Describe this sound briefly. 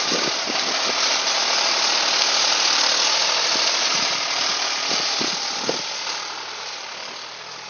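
Tractor engine running steadily as it pulls a mounted plough through dry rice stubble, with irregular crackles and knocks from the plough and straw.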